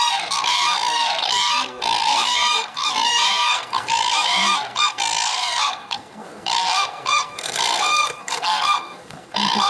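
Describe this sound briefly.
A flock of red-crowned cranes calling: many loud, short calls in quick succession and overlapping one another, with a couple of brief lulls.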